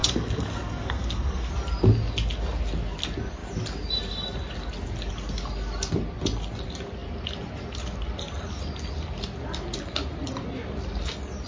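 Close-up eating sounds: fingers mixing and squishing rice with mutton curry on metal plates, and wet chewing and lip smacks, with scattered small clicks and a single dull knock about one and a half seconds in.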